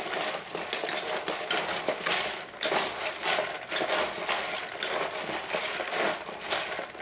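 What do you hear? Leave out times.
A spoon scraping half-frozen ice cream off the inside walls of its container, a steady run of scrapes and clinks as the frozen layer stuck to the sides is loosened.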